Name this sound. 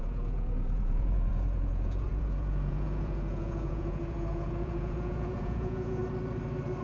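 tractor engine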